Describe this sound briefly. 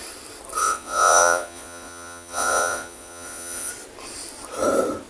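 A man breathing out hard through his mouth in four or so separate breaths, the burn of eating raw green chillies.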